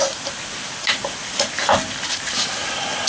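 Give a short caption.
Small metal clicks and taps as gloved hands work on a piston fitted to a single-cylinder motorcycle engine's connecting rod.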